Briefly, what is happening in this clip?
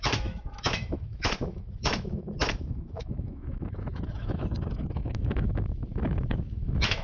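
A DIY Mac-style 9mm upper firing single shots in a steady string.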